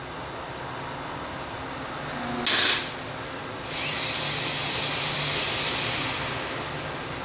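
A sharp pop from a component on an overvolted DSL modem's circuit board. About a second later comes a hiss lasting about three seconds as the part vents smoke, burnt out by too much DC voltage.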